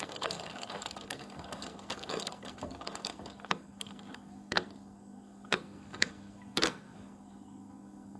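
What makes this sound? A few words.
sewing machine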